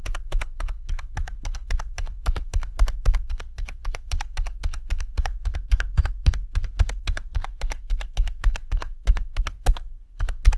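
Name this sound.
computer keyboard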